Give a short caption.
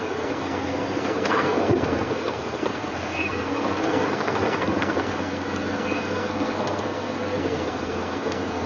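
Game-drive vehicle's engine running steadily at low revs as it creeps along a dirt track, with a handful of short knocks and clicks scattered through it.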